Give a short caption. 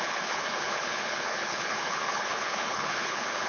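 Kubota ER470 four-row combine harvester's diesel engine and machinery running steadily: a dense, even mechanical noise with a few unchanging whining tones in it.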